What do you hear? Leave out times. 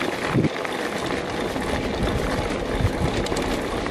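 Mountain bike riding over a bumpy dirt track: wind rushing over the microphone and tyres rolling on dirt, with frequent knocks and rattles from the bike over the ruts.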